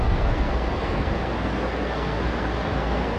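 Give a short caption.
Ocean waves and wind.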